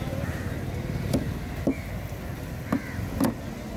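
A large curved knife chopping through a catfish on a wooden chopping board: five sharp, irregularly spaced strikes over a steady low rumble.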